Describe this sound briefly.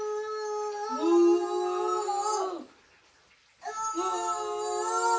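Children mooing like cows.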